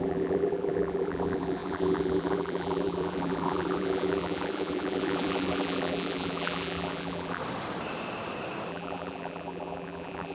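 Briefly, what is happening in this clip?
Space Shuttle orbiter Atlantis gliding in unpowered to land, heard as a rushing of air with a slowly falling tone.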